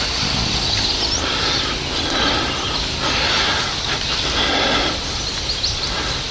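Outdoor ambience: steady background noise with a few faint high chirps.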